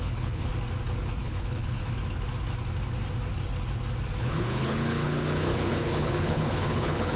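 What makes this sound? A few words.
race car engine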